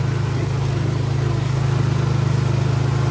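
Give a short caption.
Honda Rancher 420 ATV's single-cylinder four-stroke engine running steadily at low revs in first gear, crawling through a flooded mud trail.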